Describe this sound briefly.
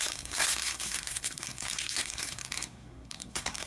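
Plastic packaging crinkling and rustling as it is handled, in irregular crackles.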